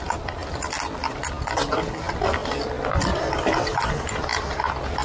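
Irregular light clicks and taps, roughly one or two a second, over a low rumble of wind on the microphone: footsteps on a gritty paved road and the rattle of carried gear while walking.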